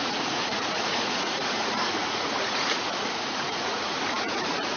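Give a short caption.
Shallow river rushing steadily over rocks and stones.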